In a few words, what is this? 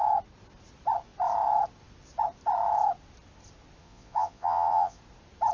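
bird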